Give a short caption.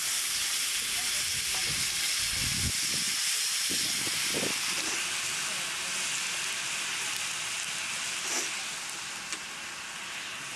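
Liquid poured into a hot metal wok on a wood fire sizzles loudly, starting suddenly.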